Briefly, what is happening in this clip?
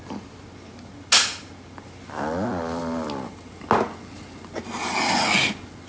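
A Sapporo Lager beer can being opened.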